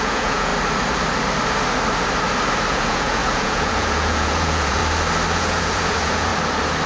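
Steady car-cabin noise in slow tunnel traffic: a fan-like hiss, with a low engine hum coming in about halfway through and dropping away near the end.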